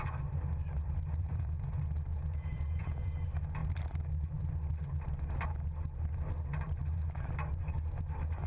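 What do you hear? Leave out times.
Pinzgauer off-road truck driving along a woodland trail, heard from its open rear bed: a steady low engine drone with scattered clunks and rattles from the body over bumps.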